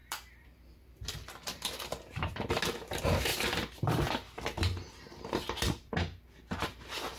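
A small clear plastic bag and a paper envelope being handled: irregular crinkling and rustling with sharp clicks, starting about a second in after a single click.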